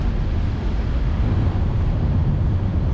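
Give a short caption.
A car driving along a road, heard through a car-mounted camera's microphone: a steady low rumble of road and wind noise.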